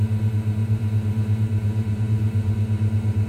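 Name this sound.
hum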